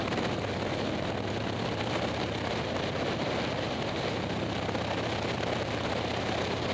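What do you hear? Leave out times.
Motorcycle engine running steadily at cruising speed, heard from a handlebar-mounted onboard camera with wind and road noise rushing over it.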